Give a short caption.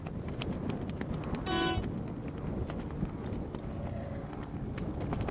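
Wind rumbling on the microphone and choppy water slapping and knocking against a moored floating hull, with irregular small knocks.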